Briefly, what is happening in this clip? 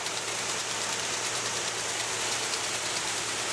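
Claas combine harvester working in the field under load: a loud, steady mix of engine and threshing-machinery drone, its pitch shifting a few times.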